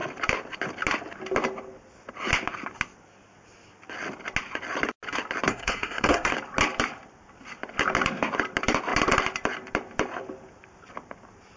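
Rapid, irregular clicking and rattling as a drain-inspection camera's push rod is fed along a sewer pipe, coming in bursts with a couple of short pauses.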